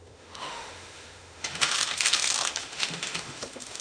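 A plastic snack wrapper crinkling as it is crumpled, a dense run of sharp crackles starting about one and a half seconds in and tailing off near the end.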